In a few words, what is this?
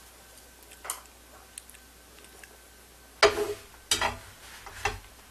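tongs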